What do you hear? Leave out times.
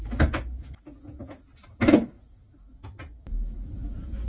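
Scattered sharp clicks, knocks and clunks of hand work on a VW Caddy van's front end as the front bumper is taken off.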